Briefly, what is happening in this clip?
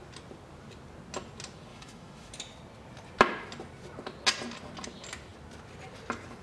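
Scattered light metallic clicks and knocks as a fuel rail with its injectors is worked loose and lifted off an engine.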